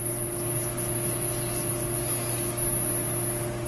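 A steady low hum with a constant hiss underneath, unchanging and without any distinct event.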